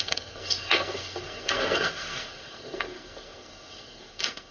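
Kitchen knife scraping and tapping on a cutting board as chopped jalapeños are scooped into a plastic zip-top bag, with a sharp tap about a second in, a brief scrape and bag rustle around two seconds, and a few lighter clicks.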